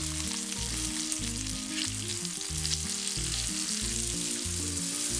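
Marinated sole fish pieces sizzling in hot oil on a flat iron tawa, partway through shallow frying, as they are turned over with a spatula. Beneath the sizzle run low, steady tones that change in steps about twice a second.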